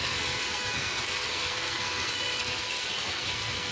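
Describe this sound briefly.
Diesel engine of a road-rail Unimog running as it hauls three flat wagons along the track, with the wagons rolling on the rails. Steady throughout, easing off slightly as it moves away.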